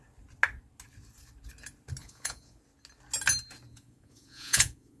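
Metal hand tools clinking and knocking: a string of short, sharp metallic clinks at uneven intervals, the loudest near the end.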